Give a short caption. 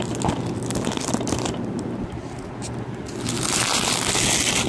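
Crinkly plastic wrapping being handled: scattered crackles and clicks.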